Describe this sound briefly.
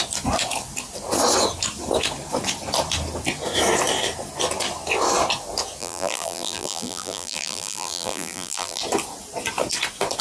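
Close-miked eating sounds of two people eating maize dhido and chicken curry by hand.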